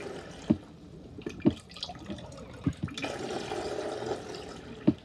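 Water splashing from a beer engine's spout into a plastic jug in two spells, with several sharp knocks in between, as the beer line is flushed through with clean water after line cleaner. The flow ends in a drip.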